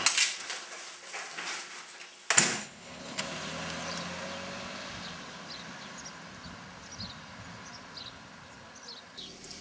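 A door being opened with hurried movement, then a sharp bang about two and a half seconds in. After it, steady street ambience follows: traffic passing and many short bird chirps.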